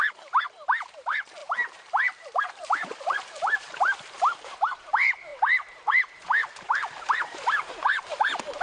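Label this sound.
animal call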